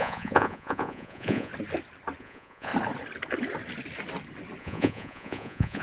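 Small fishing boat at sea: irregular knocks and splashes of water against the hull, with a brief lull about two seconds in.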